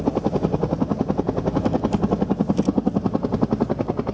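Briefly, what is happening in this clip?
UH-1 Huey helicopter running on the ground, its two-bladed main rotor and turbine giving a steady, rhythmic blade beat.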